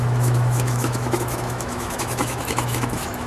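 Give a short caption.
A paintbrush tapping and dabbing against a canvas: scattered clicks.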